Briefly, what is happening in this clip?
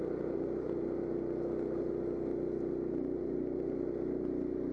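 Coleman CT200U mini bike's small single-cylinder four-stroke engine running steadily under throttle while riding.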